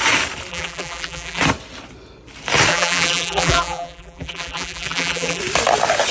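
Tape and wrapping being ripped and torn off a heavily taped present in repeated noisy bursts, the loudest about halfway through, with voices in between.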